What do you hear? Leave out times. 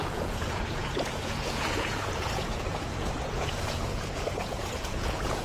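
Wind buffeting the microphone over lapping seawater, with a few brief splashes from a hooked kingfish thrashing at the surface.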